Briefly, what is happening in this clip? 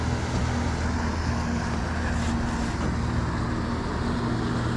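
Electric trolling motor running on spot lock to hold the boat in place against the drift, a steady hum whose pitch shifts slowly as it adjusts thrust. A few short clicks and knocks of handling.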